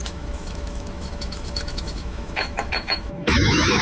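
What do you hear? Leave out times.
Tweezers and small watch parts of a Tissot movement clicking and tapping a few times as it is worked on.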